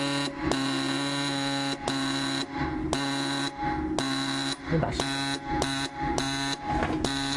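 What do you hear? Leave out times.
Pneumatic dot peen marking machine's stylus pin hammering rapidly into a metal plate, a loud steady buzz broken by many short gaps as it stops and starts.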